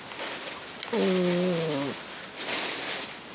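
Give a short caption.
An Exotic Shorthair cat snoring in her sleep.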